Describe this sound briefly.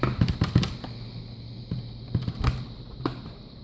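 Plastic screen bezel of a Dell Latitude E7440 laptop being pried off with a plastic card: irregular sharp clicks and snaps as its retaining tabs pop loose one by one, a few much louder than the rest.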